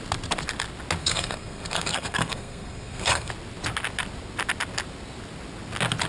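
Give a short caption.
Steller's jay pecking at and picking up peanuts in the shell from a foil tray, making clusters of sharp clicks and taps of beak on shell and tray.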